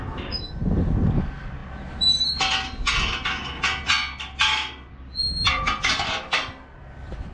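A steel livestock gate and a wooden barn door being handled by hand: a run of clanks, scrapes and knocks, with a couple of brief high squeaks about two seconds in and again near the end.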